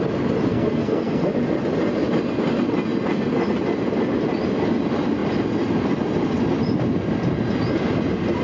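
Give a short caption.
Freight train's flatcars and intermodal cars rolling past.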